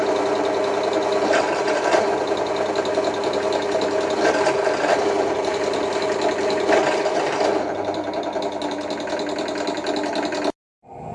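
Drill press running, its bit drilling into a small metal part clamped to the table: a steady motor-and-spindle hum mixed with cutting noise. It cuts off abruptly near the end, and a fainter steady hum follows.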